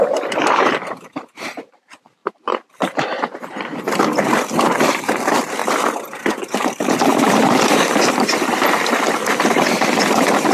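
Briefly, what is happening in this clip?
Full-suspension mountain bike riding down a rocky trail: tyres rolling over stones with the bike rattling and clicking.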